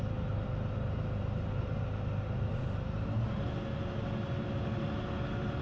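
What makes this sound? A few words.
bus engine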